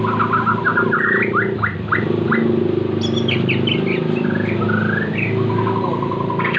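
Bornean white-rumped shama (murai Borneo) singing the rapid-fire 'tembakan' phrases it copies from prinias: fast strings of short repeated notes that step up into rising whistles, once near the start and again about five and a half seconds in. A steady low hum runs underneath.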